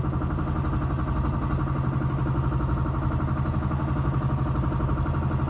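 A small boat's engine running at a steady speed, a loud, even pulsing drone.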